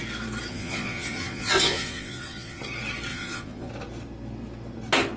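Metal spoon stirring gravy in a stainless steel pot, scraping against the pot, with a few sharp clinks of spoon on metal. The stirring dies down a little past halfway, and two sharp clinks come near the end.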